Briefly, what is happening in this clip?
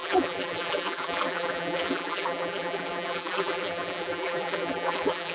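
Water splashing and sloshing in irregular bursts as hands grope for fish under the surface of a shallow muddy pool.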